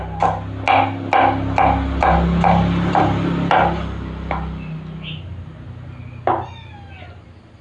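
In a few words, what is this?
knife chopping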